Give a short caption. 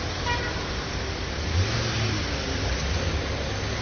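Road traffic on a flooded highway: a steady low rumble of vehicle engines and tyres running through standing floodwater.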